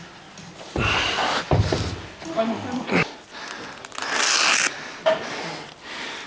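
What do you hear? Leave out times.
A man's heavy, effortful breathing during a heavy dumbbell pullover set.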